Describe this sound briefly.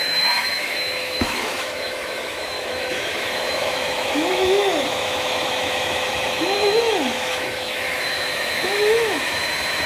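Handheld vacuum running steadily with a high motor whine as it vacuums a long-haired cat's fur.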